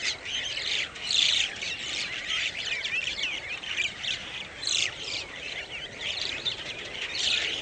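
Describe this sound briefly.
A flock of crested mynas calling and chattering, with many short, overlapping calls.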